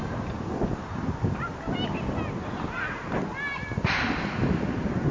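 Wind buffeting the microphone, with a few short high-pitched animal calls in the middle and a rush of gusty noise lasting about a second near the end.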